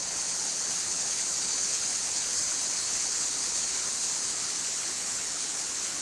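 Steady, high-pitched drone of cicadas in the summer forest canopy.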